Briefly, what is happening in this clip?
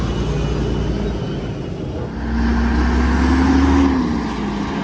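Mack LE refuse truck's natural-gas engine running as the truck moves up the street.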